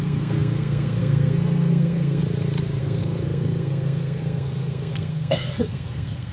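A motor running steadily with a low hum, easing off a little near the end, and a short sharp sound about five and a half seconds in.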